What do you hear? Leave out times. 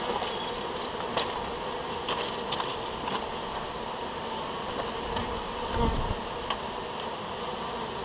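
Honey bees buzzing steadily around a beehive, a continuous even hum.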